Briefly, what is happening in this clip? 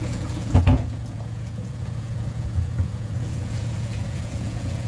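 Water running from a kitchen tap over a steady low hum.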